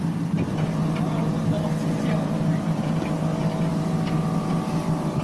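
A vehicle engine idling steadily: a constant low hum, with a thin higher whine joining about half a second in.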